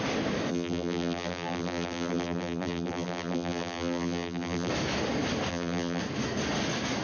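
Container wagons of a long freight train rolling past at speed: a steady rumble of wheels on rail with faint repeated clicks.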